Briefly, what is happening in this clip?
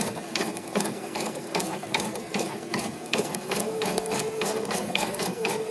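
Brother V3 embroidery machine stitching out a design: a rapid, even clatter of needle strokes over a motor hum that shifts pitch as the hoop moves.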